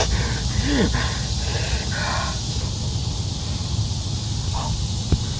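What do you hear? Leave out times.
Steady background hiss.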